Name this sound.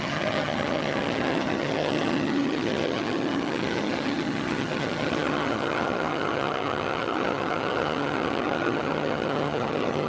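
freight train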